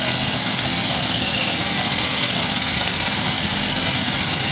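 Monster truck engines idling with a steady, unbroken rumble.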